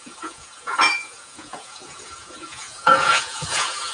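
A single light clink about a second in; then, about three seconds in, spice-marinated chicken pieces frying in a pan are stirred, a utensil scraping and knocking against the pan over the sizzle.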